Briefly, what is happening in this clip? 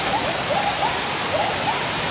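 Rainforest ambience: a steady rushing hiss.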